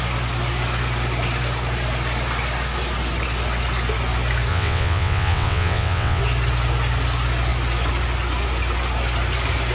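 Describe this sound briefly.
Water trickling and bubbling in live-seafood holding tanks, with aerators and running water, over a steady low hum.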